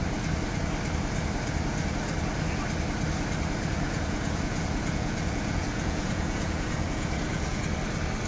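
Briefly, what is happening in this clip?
GWR Manor class steam locomotives at a station platform: a loud steady hiss of steam over a low rumble.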